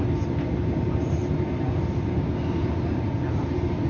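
Cabin running noise of a DB class 612 diesel multiple unit travelling at speed: a steady low rumble of engine and wheels on the rails, with a faint steady whine above it.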